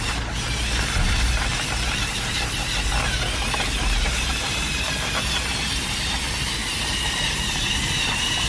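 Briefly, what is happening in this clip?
Lego Technic Volvo L350F wheel loader's electric motors and gear train whining as it drives through snow, stopping and starting a few times.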